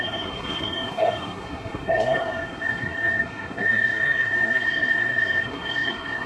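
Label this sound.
tram wheels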